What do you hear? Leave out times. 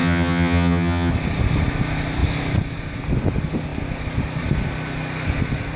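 Steady engine hum.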